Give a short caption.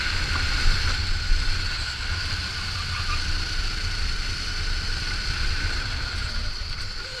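Go-kart engine running steadily at racing speed, heard from onboard with a steady high whine and wind rumble on the microphone.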